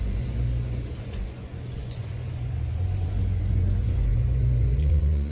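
A motor vehicle's engine running with a low rumble, rising in pitch for a couple of seconds about halfway through and then dropping away shortly before the end.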